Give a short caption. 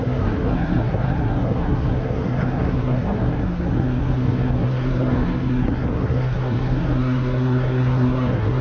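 Outboard jet boat engine running at a steady, unchanging speed, a constant hum with no revving.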